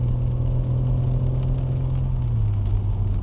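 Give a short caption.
BMW M140i xDrive's turbocharged 3.0-litre straight-six heard from inside the cabin, droning at low revs. The drone steps up and down in pitch a few times, rising as the car accelerates and dropping at gear changes.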